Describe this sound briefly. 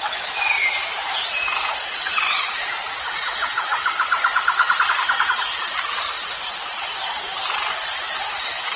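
Tropical jungle ambience: assorted birds whistling and calling in short notes and slides over a steady insect chorus.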